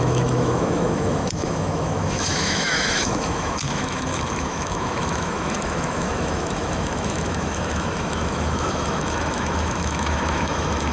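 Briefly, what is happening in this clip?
A motor drones steadily, its pitch drifting slowly up and down.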